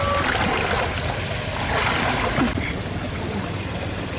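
Steady watery rushing noise with soft wet handling sounds as small fish are picked out of a wet mesh net. A bell-like chime dies away in the first half second.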